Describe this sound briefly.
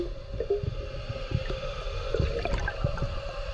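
Underwater sound picked up by a GoPro in pond water.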